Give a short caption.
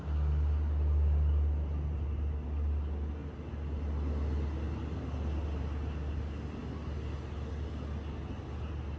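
Passenger train coaches rolling past the platform.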